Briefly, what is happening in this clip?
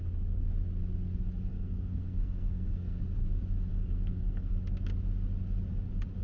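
Inside a moving car's cabin: a steady low rumble of engine and tyres on a wet road.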